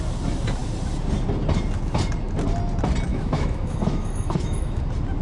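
Darjeeling Himalayan Railway narrow-gauge train running, heard from inside a carriage at an open window: a steady rumble of the wheels with frequent irregular clanks and knocks from the wheels and couplings.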